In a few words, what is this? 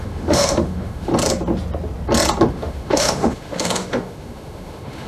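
ratchet wrench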